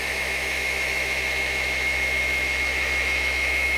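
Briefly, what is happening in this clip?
Flex XC3401 forced-rotation dual-action polisher running steadily with a cutting pad on car paint, a motor whine with one steady high tone held throughout.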